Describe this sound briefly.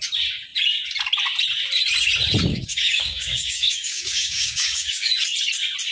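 A flock of budgerigars chirping and chattering continuously in a dense, busy chorus.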